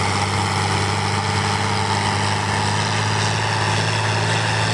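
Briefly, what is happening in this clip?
John Deere farm tractor engine working hard under load as it pulls a weight-transfer sled.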